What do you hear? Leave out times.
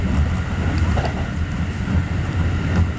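Running noise inside a Keikyu commuter train car at speed: a steady rumble of wheels on rails.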